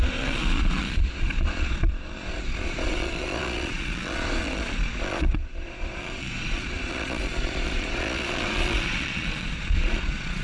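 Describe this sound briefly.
Husqvarna TC250R motocross bike engine revving up and dropping back as it is ridden hard around a dirt track, the pitch rising with each burst of throttle. Frequent low thumps and wind buffeting are heard on the mounted camera's microphone.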